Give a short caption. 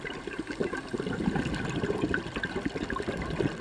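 Scuba breathing heard underwater through a regulator.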